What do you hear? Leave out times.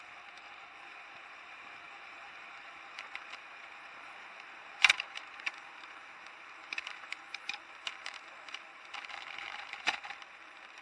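Bicycle-mounted camera and handlebar gear rattling and clicking over the road surface while riding.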